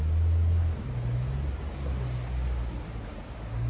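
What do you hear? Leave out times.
Jeep Wrangler engine running at low revs under load as it wades through a river, its note shifting up and down. Water rushes and splashes around the vehicle.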